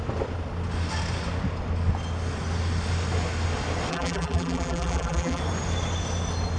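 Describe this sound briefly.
Diesel engine of a long-reach demolition excavator running steadily under load.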